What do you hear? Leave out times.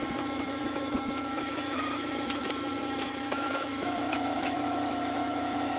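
Printer running as it prints a page of wedding photos: a steady mechanical hum with small clicks.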